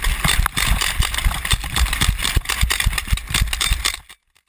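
Rapid, irregular gunfire from several guns at once, a dense run of sharp pops that cuts off suddenly about four seconds in.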